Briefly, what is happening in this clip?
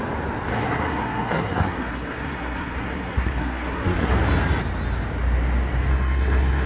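Road traffic noise from cars passing on a town street, a steady rumbling hiss.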